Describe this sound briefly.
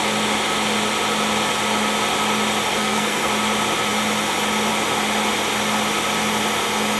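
TIG welding arc on thin stainless steel, run with no pulse: a steady hiss with an even low hum underneath.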